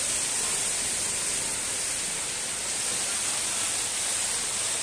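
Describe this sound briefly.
Steady hiss of heavy rain and running floodwater on a flooded street.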